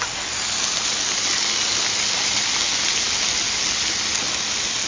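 Steady rain falling, joined about half a second in by hot dogs, burgers and chicken sizzling on an electric grill, together making an even hiss.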